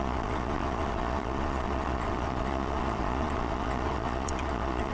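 Diesel engine of a GWR Class 43 HST power car idling steadily at a standstill, a constant low rumble with a faint steady hum above it.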